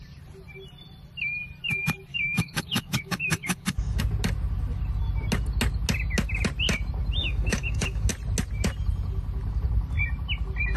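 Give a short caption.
Hammer driving nails into bamboo slats.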